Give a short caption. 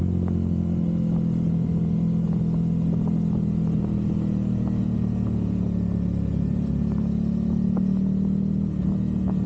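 Aprilia RS660's parallel-twin engine through a Mivv Delta Race slip-on exhaust, running at steady revs while the bike cruises.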